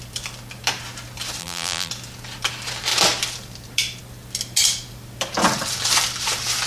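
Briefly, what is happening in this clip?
Black plastic bubble-wrap mailer being handled and opened: crinkling and rustling plastic.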